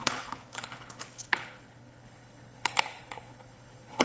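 Banana plugs of spring-hook test leads being pushed into the jacks of a small plastic-cased ESR meter adapter: a scattering of sharp clicks and taps, two close together about three seconds in and another near the end.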